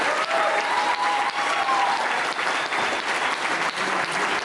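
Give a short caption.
Audience applauding steadily, with a few short calls and whoops over the clapping.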